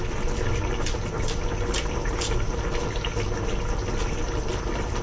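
Thick curry bubbling at a boil in a pot, with frequent irregular small pops as bubbles burst, over a faint steady hum.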